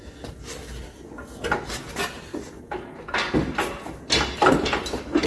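Irregular metal knocks and clunks as a garden tractor engine hanging from a chain is shifted and rocked by hand. The engine is snagged and will not lift clear, held by the drive shaft.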